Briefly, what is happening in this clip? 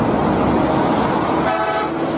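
Coach buses driving past one after another, a steady rush of engine and road noise.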